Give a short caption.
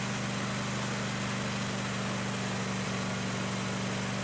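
Kohler Pro 26 hp V-twin engine of a Craftsman lawn tractor idling steadily.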